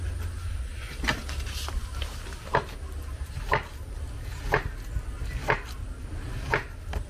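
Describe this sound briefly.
A large knife slicing a ripe plantain into rounds on a wooden chopping board.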